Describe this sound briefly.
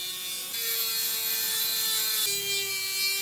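Handheld rotary tool with a small wheel cutting grooves into a wooden hatchet handle: a steady high motor whine over the gritty rasp of the wheel on the wood.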